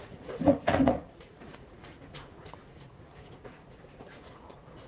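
Close-up eating sounds: chopsticks clicking against a porcelain rice bowl, with chewing and mouth noises. About a second in there is a brief louder sound with some pitch to it.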